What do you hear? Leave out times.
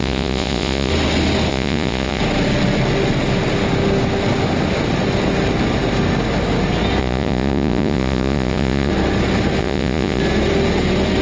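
Onboard sound of a race car's V8 engine under hard acceleration and braking, its note stepping up and down through the gears, over wind rushing past the open cockpit.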